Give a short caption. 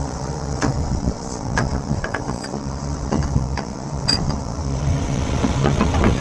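Medium-duty tow truck's engine running steadily while its hydraulic rear spades are folded down to brace the wrecker for a heavy winch pull, with scattered sharp metallic clicks and clanks over the hum.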